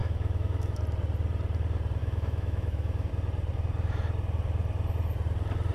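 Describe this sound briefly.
Motorcycle engine running at low revs as the bike rolls slowly, a steady low rumble.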